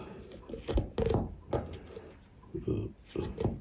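Clear plastic tub lid being handled and lifted off, with a few soft plastic clicks and rustles, the loudest a little over a second in and more near the end.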